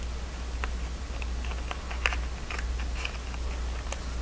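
Clear plastic parts bags crinkling and small metal rifle parts clicking as they are handled and set down on a workbench, in light, irregular clicks over a low, steady hum.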